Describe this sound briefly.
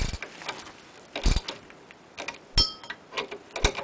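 Socket ratchet wrench on an engine's flywheel nut, its pawl clicking as the handle is worked back and forth.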